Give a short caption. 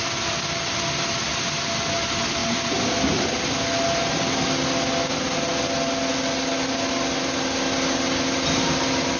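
Wravor 1200 P-NB horizontal band saw mill cutting line running, with a steady machine noise. Over it, a hum of motors stops and restarts several times as the saw and conveyors work.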